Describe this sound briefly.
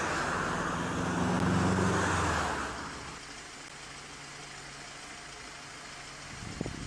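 A road vehicle passes close by.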